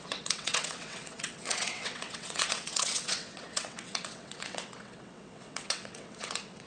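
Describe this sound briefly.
A small crinkly packet being handled and opened by hand: dense crackling rustles in two spells with a short lull between them.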